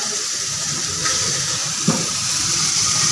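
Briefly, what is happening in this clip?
Food sizzling in hot oil in a large iron wok.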